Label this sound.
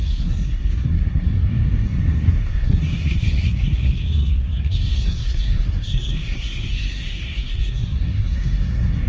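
kart tyres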